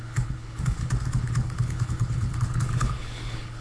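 Computer keyboard keys pressed in quick, irregular succession as the same short number and Enter are typed cell after cell, over a steady low hum.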